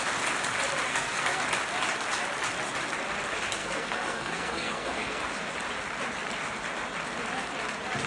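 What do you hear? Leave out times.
Football crowd in a stand applauding, many hands clapping with voices mixed in, a steady dense wash of sound.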